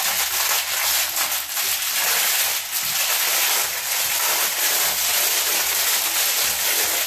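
A plastic packaging bag crinkling and rustling as a toy is unwrapped by hand, a steady crackly rustle full of small clicks.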